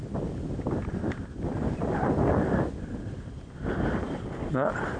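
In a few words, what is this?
wind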